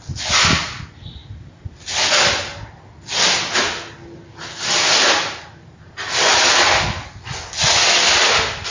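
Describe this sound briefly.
Steel notched trowel scraping cement mortar across a concrete subfloor in about a dozen separate sweeping strokes.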